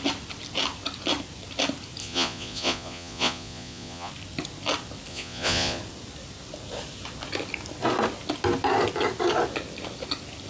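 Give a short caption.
A person chewing and crunching food.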